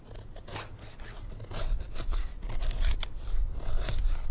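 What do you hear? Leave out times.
Wood being split into kindling by hand.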